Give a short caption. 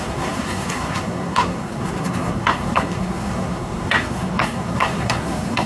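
Chalk writing on a chalkboard: irregular sharp taps as strokes land, often in quick clusters.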